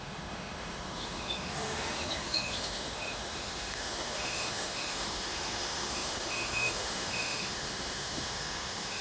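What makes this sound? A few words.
outdoor ambience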